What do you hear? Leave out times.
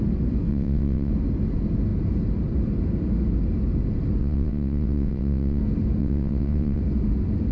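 Airbus A320 cabin noise on approach: the even, low roar of the engines and rushing air heard from inside the cabin, with a steady hum beneath it.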